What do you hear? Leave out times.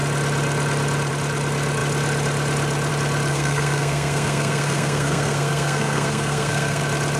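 Chinese mini lathe running steadily.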